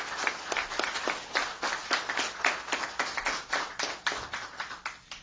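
A small group of people applauding by hand, the claps thinning out and dying away near the end.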